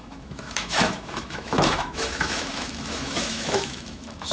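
A small cardboard box being opened and a metal lens-port extension ring in its plastic wrapping being pulled out. The handling gives rustling and crinkling with a few sharp knocks, the loudest about two seconds in.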